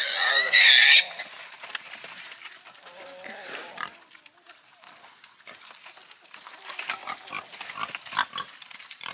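A piglet squealing loudly and shrilly for about a second and a half while being held, with a shorter squeal about three and a half seconds in.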